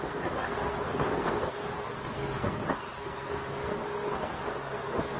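Speedboat running at speed, its motor a steady hum under rushing water and spray off the hull, with wind buffeting the microphone. A couple of sharper splashes come about one and a half and two and a half seconds in.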